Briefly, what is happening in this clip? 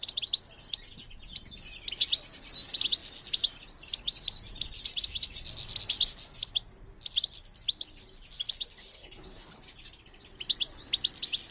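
European goldfinch singing: a continuous stream of quick, high twittering chirps and trills.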